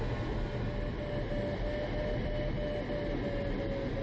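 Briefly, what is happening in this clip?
Steady rush of air past an ASW 20B sailplane's cockpit in flight.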